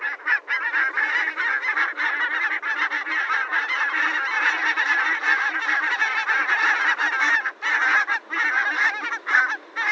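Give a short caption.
A large flock of geese honking and cackling without pause, many calls overlapping.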